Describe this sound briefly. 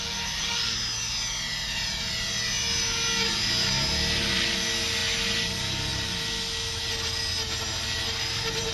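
Align T-Rex 450 Pro electric RC helicopter in flight: the steady whine of its motor and drive over the thrum of the spinning rotor blades.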